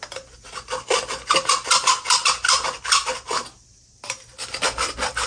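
Abrasive cloth scraped back and forth on the end of a copper pipe, cleaning it bright before fitting, in quick strokes of about four or five a second. The strokes stop briefly near the middle and then start again.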